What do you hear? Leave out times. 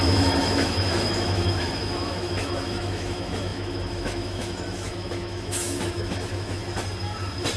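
Passenger train running through a rock tunnel, heard from an open coach doorway: a loud wheel rumble with a steady high-pitched wheel squeal.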